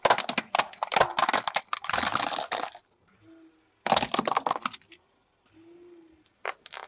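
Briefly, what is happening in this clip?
Hard plastic toy cars cracking and crunching under a car tyre.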